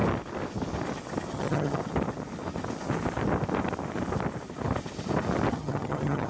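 Wind buffeting a microphone held out of the window of a moving railway carriage, with the running noise of the train beneath it, swelling and easing in gusts.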